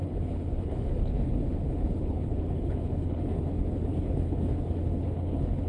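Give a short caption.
A car driving at open-road speed, heard from inside the cabin: a steady low drone of engine and tyre noise on the sealed road.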